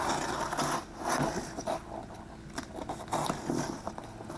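Box cutter blade slicing along packing tape in the seam between cardboard boxes, a scratchy rasp in the first second with a sharp click about one and a half seconds in, then quieter small ticks and rustles of hands on the cardboard.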